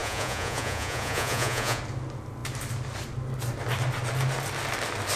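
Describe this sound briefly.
Shaving brush working thick lather over a bearded face: a steady rubbing of bristles through the foam.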